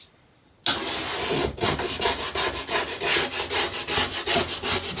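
Plastic scraper rubbing in quick, even strokes over a wet chalkboard, scraping off soaked chalk paste. The strokes start about a second in.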